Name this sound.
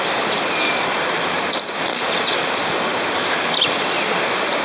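songbird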